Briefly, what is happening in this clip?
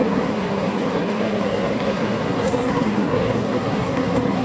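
Cummins ISL9 diesel engine and Allison B400R automatic transmission of a 2012 Gillig Low Floor transit bus, heard from inside the passenger cabin while the bus drives, with road and tyre noise throughout.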